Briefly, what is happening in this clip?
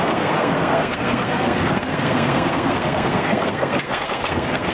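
Wooden roller coaster train rolling on the wooden track into the station, its wheels clattering steadily.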